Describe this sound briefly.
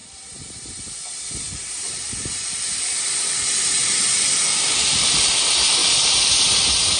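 Miniature-railway steam locomotive passing with its train, hissing loudly with escaping steam.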